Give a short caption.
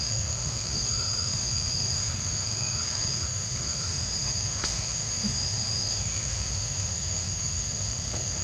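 Insects shrilling steadily in the surrounding vegetation: one high, unbroken note, with a slightly lower note that comes and goes in short phrases. Under it runs a low, steady rumble.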